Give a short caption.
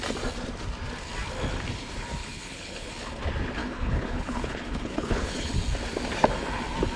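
Mountain bike ridden over a rough dirt trail: continuous rattling and knocking of the bike over bumps with tyre noise on the ground, and a faint whine that comes and goes.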